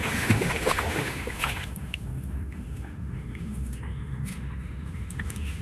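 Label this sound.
dog splashing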